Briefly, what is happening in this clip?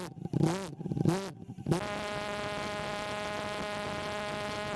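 Small home-made gas-fuelled pulse jet engine running with a loud, steady buzzing drone over a hiss.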